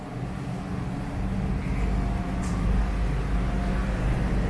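The yacht's Cummins diesel engines drone steadily while it runs underway, with a rushing hiss of wind and water over the top. The drone grows louder about one and a half seconds in.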